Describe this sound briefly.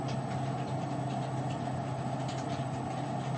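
Steady low background hum, with faint taps of a plastic stylus on a PDA touchscreen now and then.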